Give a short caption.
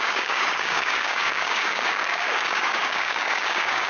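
Audience applauding, with a steady, even clapping that holds at the same level throughout.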